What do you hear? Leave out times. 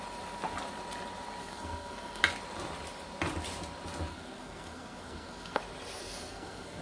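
Wooden spoon stirring a potato curry in a metal saucepan, with irregular knocks of the spoon against the pot over a steady background hiss.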